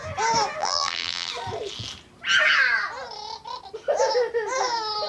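A baby laughing hard in high-pitched fits, about four of them with short gasps for breath between.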